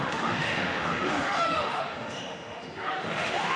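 On-court sound of a women's college basketball game in a largely empty arena: the ball dribbling on the hardwood and players' voices calling out on the court, with no crowd noise to cover them.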